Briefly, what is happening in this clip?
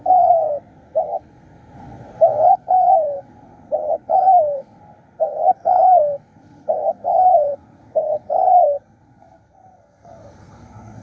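Spotted doves cooing: phrase after phrase of low, slightly falling coos, two or three notes at a time, with short pauses between phrases.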